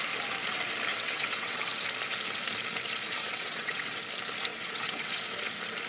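A litre of water pouring steadily from a plastic jug into an aluminium cooking pot, splashing onto the sautéed pork and vegetables as the pot fills.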